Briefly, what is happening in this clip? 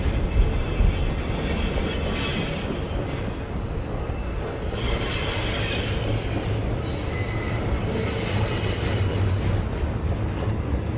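Freight cars rolling past close by: a steady rumble of steel wheels on the rail.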